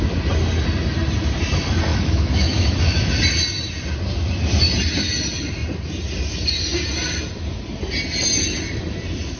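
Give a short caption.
Freight cars of a long Norfolk Southern manifest train rolling past with a steady low rumble.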